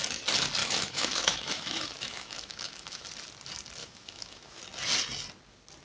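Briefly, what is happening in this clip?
Clear plastic packaging crinkling and rustling as it is handled and pulled at, in uneven bursts.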